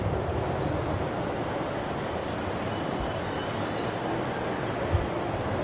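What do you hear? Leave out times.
Outdoor ambience: a steady high-pitched chirring of insects over a low, uneven rumble.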